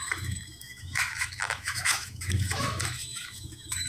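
Black cardboard packaging handled by hand: a thin card sleeve slid and scraped against its inner box, with a sharp click at the start and another about a second in, and scattered rustles and taps between.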